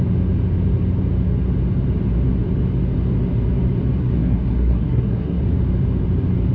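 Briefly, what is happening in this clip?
Steady drone of a Dash 8-400's Pratt & Whitney PW150A turboprop engines and propellers heard inside the cabin: a constant low hum with steady low tones and no change in level.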